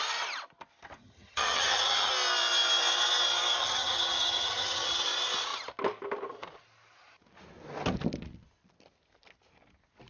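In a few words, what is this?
track saw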